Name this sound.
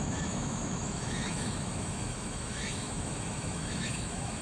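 bird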